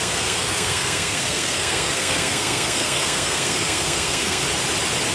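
Steady rushing of water pouring over a dam spillway into the pool below, an even hiss without breaks.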